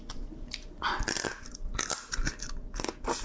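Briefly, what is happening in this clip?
Close-miked crunching and chewing of crab: shell and leg pieces cracking between the teeth in many sharp, irregular crunches, with wet chewing of the meat in between.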